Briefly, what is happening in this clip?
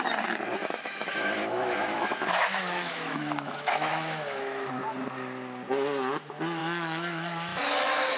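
Rally car engines at full throttle on a tarmac stage, revving hard and climbing in pitch gear after gear, each rise broken off by a quick shift, as cars pass by and pull away.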